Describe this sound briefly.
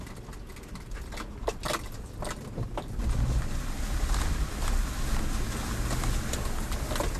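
A 4x4's engine running at low revs as it crawls over a rocky dirt track, heard from inside the cabin, with frequent knocks and rattles from the body and suspension over the bumps.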